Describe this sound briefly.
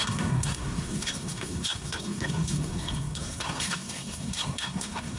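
Pork pieces sizzling and crackling in hot fat in an aluminium wok, with a metal spatula scraping and clinking against the pan as they are stirred.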